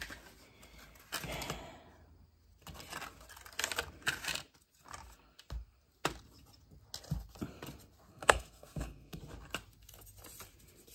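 Paper rustling and scattered light clicks and taps as a cut paper print is handled and fitted into a picture frame, with one sharper click about three-quarters of the way through.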